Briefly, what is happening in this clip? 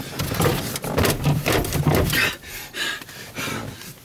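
Irregular knocks, thumps and rustling, coming thick and fast.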